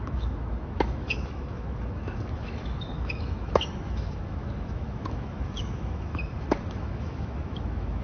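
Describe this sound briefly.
Tennis rally on a hard court.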